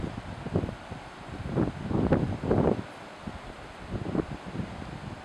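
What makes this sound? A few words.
wind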